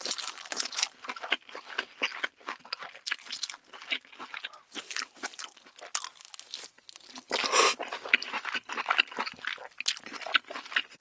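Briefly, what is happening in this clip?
Close-miked eating of cooked king crab legs: the meat is sucked from the shell and chewed in a dense run of wet clicks and crackles.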